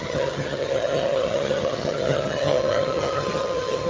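A woman's voice wailing in long, held, slightly wavering cries of mourning, the lament that closes the Karbala narration.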